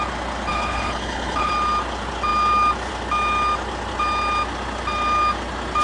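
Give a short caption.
Heavy cab-over crane truck reversing.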